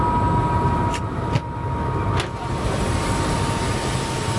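Helicopter turbine and rotor noise heard from inside the cabin while it stands on the ground: a steady whine over a low rumble. Three sharp clicks come about one to two seconds in, after which a brighter hiss grows louder.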